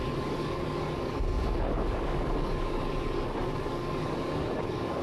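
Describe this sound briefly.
Boat running steadily at sea: a continuous engine hum mixed with the rush of water and wind.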